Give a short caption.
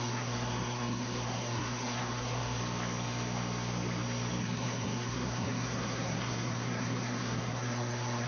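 Aquarium powerhead (AquaClear 201) humming steadily under a hiss of rushing water as it pumps water up through a LifeGuard FB-300 fluidized bed filter.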